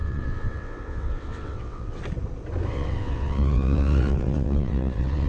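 Motorcycle engine running under way, with wind rumble on the microphone. About two and a half seconds in it gets louder and its whine rises in pitch as the bike speeds up.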